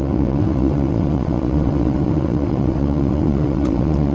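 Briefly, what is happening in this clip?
Steady low rumble inside the cabin of a Boeing 737-700 airliner on approach: airflow and its CFM56-7B turbofan engines, with a steady hum.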